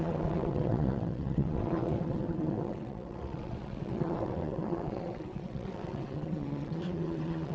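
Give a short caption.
Wind buffeting the microphone over small waves lapping at the shore, with the steady hum of a distant engine whose pitch shifts slightly a few times.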